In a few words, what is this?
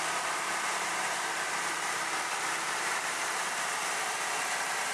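tractor engine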